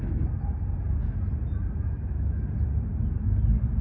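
Steady low rumble of outdoor background noise, with a few faint, short high chirps over it.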